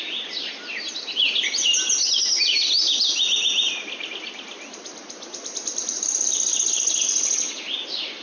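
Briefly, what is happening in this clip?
Many birds chirping and calling.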